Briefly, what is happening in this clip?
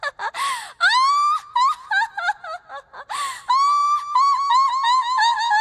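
A young woman's high-pitched, drawn-out 'oh-ho-ho' laugh in the manner of a haughty rich young lady.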